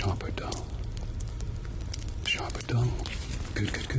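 A man whispering softly close to the microphone, broken by a few sharp clicks, with soft low thumps near the end.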